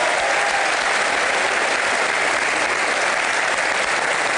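Studio audience applauding steadily, a dense, even clapping of many hands.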